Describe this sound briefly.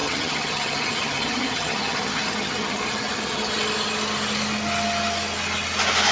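Eicher 551 tractor's diesel engine running under heavy load while pulling a soil-laden trolley.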